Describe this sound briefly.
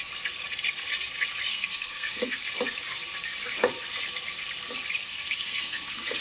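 Chunks of beef sizzling in hot oil in a stainless steel stockpot as they are seared to seal them, with scattered knocks and scrapes of a wooden spoon against the pot as the meat is turned.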